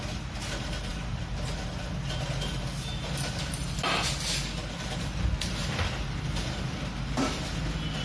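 Metal tools and wire being handled on a glass counter top. There are two sharp clacks, about four seconds in and again near the end, with a few lighter knocks between them, over a steady low rumble.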